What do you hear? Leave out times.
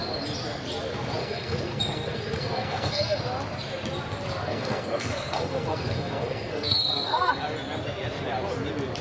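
Ambience of a basketball game in a large gym: a basketball bouncing on the hardwood court and a few sneaker squeaks under steady chatter from spectators and players.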